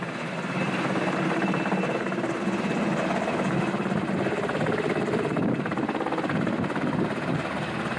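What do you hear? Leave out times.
Sikorsky UH-60 Black Hawk helicopter with its rotors and twin turboshaft engines running as it comes in, hovers low and touches down, growing steadily louder.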